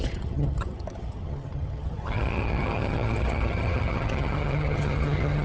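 Wind rumbling on the microphone, with a few handling knocks in the first second. From about two seconds in, a steady high whine joins and rises in pitch near the end.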